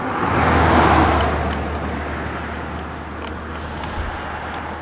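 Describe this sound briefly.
A car driving past.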